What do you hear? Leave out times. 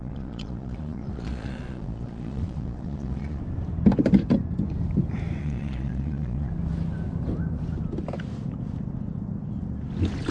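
Steady low rumble of wind and water around a fishing kayak.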